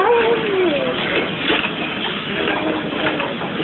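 A short, high wordless vocal call that glides up and then down in the first second, followed by a sharp click about halfway through and a few fainter calls later.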